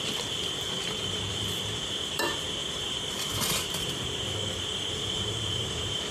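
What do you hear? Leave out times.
A silicone whisk stirring a thick, creamy ice-cream base in a glass mixing bowl, soft and quiet, with a few sharp clinks against the glass.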